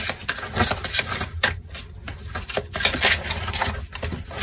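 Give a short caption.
Tarot cards being handled on a table.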